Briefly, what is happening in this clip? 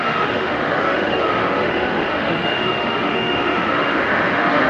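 Jet airliner engines at high takeoff power, a steady dense noise.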